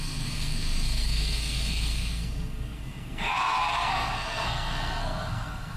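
A woman's slow, audible yoga breathing while she holds a forward fold: a long soft breath, then a louder, fuller breath starting about three seconds in.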